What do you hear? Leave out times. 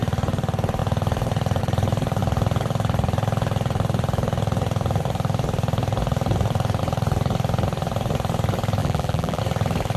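Boat engine idling with an even low throb.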